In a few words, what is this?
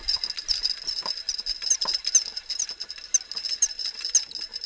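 fishing reel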